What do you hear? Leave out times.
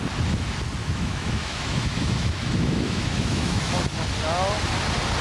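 Surf crashing and churning over a rocky shore, heavily mixed with wind buffeting the camcorder microphone as a low rumble.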